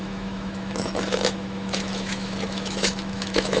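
Metal costume earrings on cardboard display cards being handled, clinking and jingling in scattered light clicks and short rattles over a faint steady hum.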